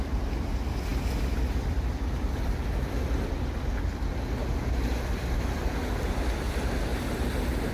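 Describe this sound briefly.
Wind buffeting the microphone as a steady low rumble, over the continuous wash of sea waves against a rocky shore.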